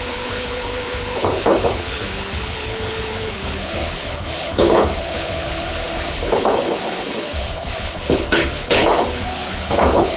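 Beef, onion and ginger sizzling steadily in a hot wok, with about six short scrapes as the mix is stirred and pushed across the pan.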